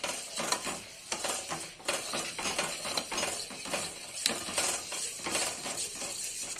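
Metal spoon stirring custard in a stainless steel bowl without pause, making a rapid run of scrapes and clinks against the bowl's sides and bottom. It is the constant stirring that keeps the milk and custard powder from lumping as it cooks.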